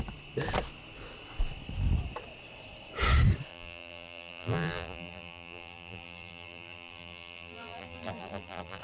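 Crickets trilling steadily in the background, with sharp clicks of a door handle as a door is opened at the start and a loud thump about three seconds in.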